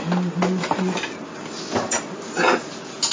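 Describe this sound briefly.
Metal cookware and utensils clattering: pots, lids and spoons knocking together in several sharp clinks and knocks.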